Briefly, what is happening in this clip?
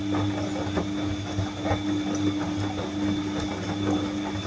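Siemens iQ300 front-loading washing machine running, its drum turning a wet load on newly fitted drum bearings: a steady motor hum with many light, irregular clicks as the laundry tumbles.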